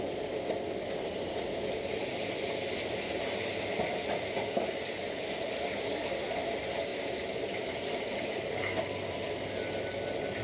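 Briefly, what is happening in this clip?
Food deep-frying in a large wok of hot oil, a steady bubbling sizzle over the constant rush of a gas wok burner, with a few light clicks of a metal spatula against the pan.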